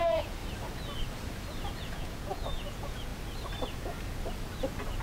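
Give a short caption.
Chickens foraging: a steady scatter of short, high, falling peeps from young birds.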